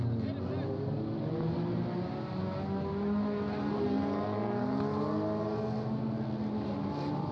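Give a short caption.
Several demolition derby car engines revving up and down at once, their pitches rising and falling over one another.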